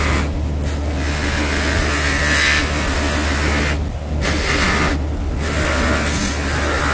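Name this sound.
buffing wheel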